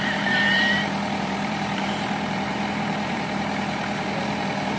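Forklift engine idling steadily, with a faint short whine about half a second in.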